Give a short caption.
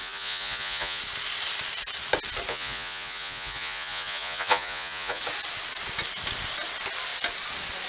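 Chicken pieces in green masala sizzling steadily as they fry in oil in a flat pan, with a metal spatula clicking and scraping against the pan now and then as the pieces are turned.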